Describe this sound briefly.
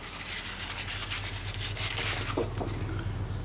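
Rustling and rubbing of a large sheet of photo paper being handled and slid into position over a self-adhesive mounting board, in several short scratchy bursts.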